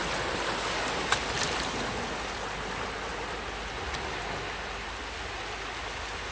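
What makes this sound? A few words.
waves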